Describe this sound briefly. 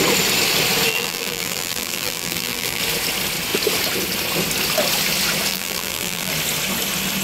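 Water pouring and trickling into a plastic tub of rice soaking in water, with a few light splashes.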